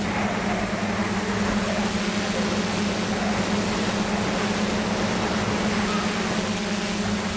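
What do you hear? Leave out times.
Multirotor drone's motors and propellers, heard through its onboard camera: a steady hum.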